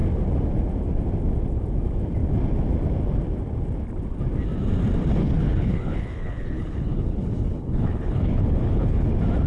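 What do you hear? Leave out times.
Airflow from a tandem paraglider in flight buffeting the camera's microphone: a loud, steady rumble of rushing wind throughout.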